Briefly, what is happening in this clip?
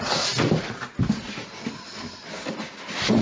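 Cardboard box and packing material being handled as a soundbar is lifted out.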